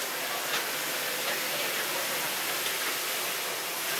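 Steady rushing hiss of an Airbus A330's cabin ventilation air at the boarding door.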